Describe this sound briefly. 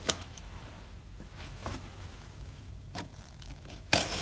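Utility knife slitting the packing tape on a cardboard box, with irregular bursts of tape tearing and the cardboard flaps scraping and rustling as the box is opened.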